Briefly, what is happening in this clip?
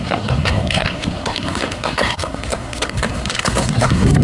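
Outdoor field recording: a run of sharp, irregular clicks and taps.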